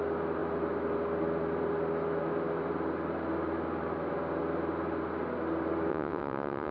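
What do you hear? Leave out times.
Cessna 152's four-cylinder Lycoming O-235 engine and propeller droning steadily in the cockpit, at high power during the climb after takeoff.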